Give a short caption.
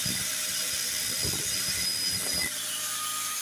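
Electric angle grinder with a grinding disc grinding steel rebar, a loud steady whine and hiss with rough scraping from the disc's contact.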